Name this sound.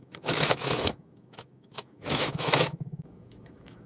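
knitting machine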